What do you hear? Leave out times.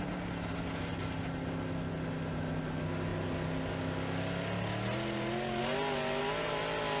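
B-Modified dirt-track race car's engine at racing speed, heard from inside the cockpit. The revs climb and hold high.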